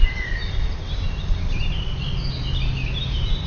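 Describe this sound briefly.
Outdoor woodland ambience.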